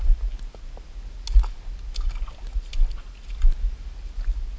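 Footsteps and scuffs on creek stones and dry leaves, with irregular small clicks and knocks over a constant low rumble.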